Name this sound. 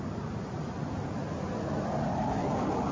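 vehicle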